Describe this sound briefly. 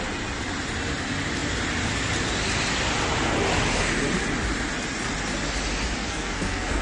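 Street traffic noise: a car passing.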